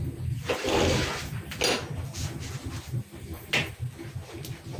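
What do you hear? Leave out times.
Scrubbing a kitchen counter by hand with a sponge.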